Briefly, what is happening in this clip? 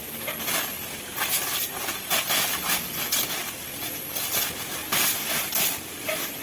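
Dry leaves and undergrowth crackling, with irregular sharp snaps scattered through.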